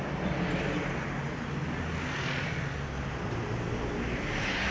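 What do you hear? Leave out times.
Street traffic: motor vehicles running close by, with a low engine hum and several swelling rushes of cars going past.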